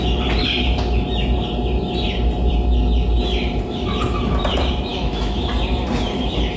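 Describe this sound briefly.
Twelve-day-old basset hound puppy squealing and whimpering while it is handled.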